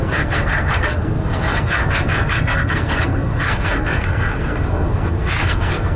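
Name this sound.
scouring pad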